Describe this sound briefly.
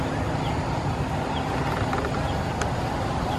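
Outdoor ambience: a steady low rumble.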